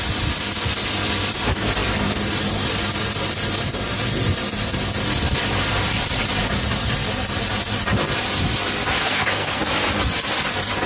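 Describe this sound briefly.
Pressure-washer lance blasting a high-pressure jet of water onto concrete paving slabs: a steady hiss with a low hum beneath.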